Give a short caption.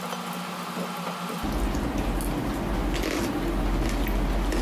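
Close-miked eating sounds: wet chewing and lip smacks as fried chicken and rice are eaten by hand, scattered short clicks over a steady low hum.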